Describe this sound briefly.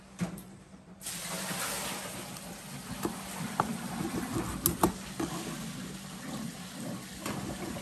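Kitchen knife cutting raw guinea fowl on a wooden cutting board: scattered sharp knocks of the blade striking the board.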